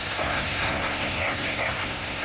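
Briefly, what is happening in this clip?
Shredded beef with diced tomatoes, green peppers and green onions sizzling in a skillet.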